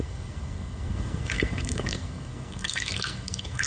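Bath water sloshing and splashing in short bursts as it is swished by hand, once about one and a half seconds in and again near the end.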